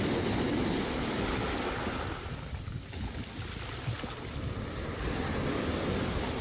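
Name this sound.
sea waves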